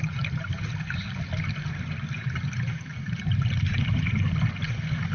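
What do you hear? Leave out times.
Scuba regulator exhaust bubbles gurgling and rumbling, heard underwater, with two louder, longer bursts of exhaled bubbles.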